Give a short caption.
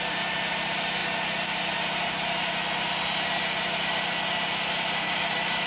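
Steam-driven Tesla turbine with a 3-inch rotor spinning at high speed: a steady loud rush of steam with a high, thin whine. The whine sinks slowly in pitch as the generator's load drags the speed down.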